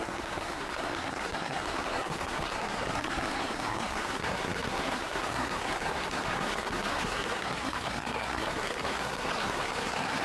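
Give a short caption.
Light rain falling steadily on an umbrella canopy: an even hiss of many small drops.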